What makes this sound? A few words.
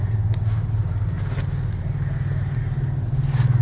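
machine hum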